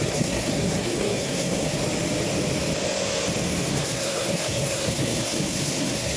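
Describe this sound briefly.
Steady, loud jet-turbine noise: an even rush with a constant tone through it, holding the same level throughout, the sound of aircraft turbine machinery running on the ground.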